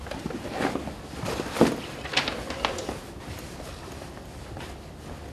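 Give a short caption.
A person getting up from a desk and walking off: rustling of clothes and a backpack, a few light knocks, and footsteps on the floor.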